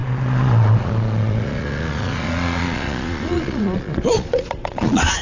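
A car driving past, its engine a steady hum for about the first three and a half seconds. Then come a man's short strained vocal sounds and a few sharp clicks and knocks.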